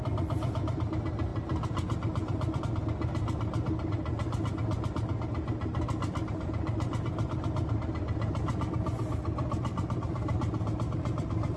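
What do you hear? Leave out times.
Vintage Landini hot-bulb (testa calda) single-cylinder tractor engine running at idle, a steady, rapid put-put of evenly spaced beats that does not change in speed.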